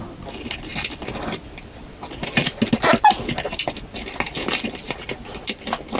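Light plastic clicks and rustling as small LED bulbs are handled and pushed into the holes of a plastic butterfly lamp, fingers brushing over its rhinestone-covered surface. The clicks come irregularly, a few sharper ones about two and a half seconds in.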